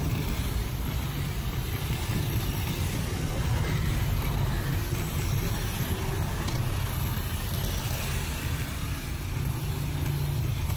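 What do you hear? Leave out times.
Small 3.6 V cordless shrub shear with its short grass-shear blade buzzing steadily as its blades snip through leafy shrub twigs, over a low, uneven rumble.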